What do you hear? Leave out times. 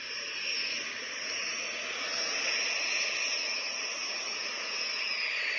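Dassault Rafale fighter's twin jet engines on a low landing approach.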